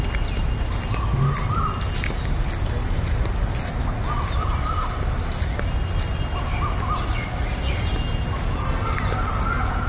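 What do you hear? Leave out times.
Outdoor ambience.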